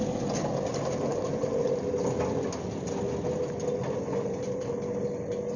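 Mitsubishi L300 pickup driving off, its engine running through a reworked 'wolf' (serigala) exhaust with a steady drone and a held humming tone. It gets a little quieter after about three seconds as the truck moves away.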